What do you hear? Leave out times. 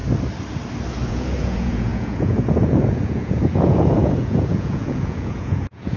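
City street ambience.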